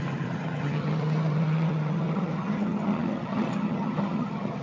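A jet ski's engine runs at speed out on the water as a steady drone. Its pitch climbs between about one and three seconds in, then holds.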